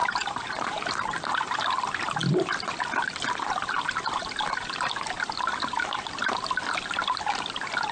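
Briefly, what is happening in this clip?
Forest creek trickling steadily.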